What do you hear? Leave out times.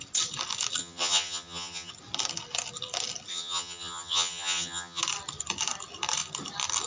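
Chewing a mouthful of raw basmati rice: dense, irregular crunching of hard grains.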